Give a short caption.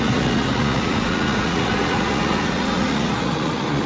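Engine of a mini bored-pile drilling rig running steadily.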